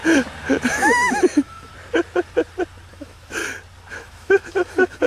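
Onlookers' voices chattering and exclaiming, with a drawn-out vocal 'ooh' that rises and falls about a second in. Underneath runs the low, steady hum of the off-road SUV's engine as it works up the muddy forest track.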